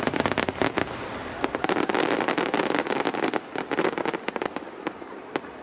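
Fireworks display: a dense crackle of many sharp bangs from aerial shells bursting together, thinning out to scattered single reports over the last couple of seconds.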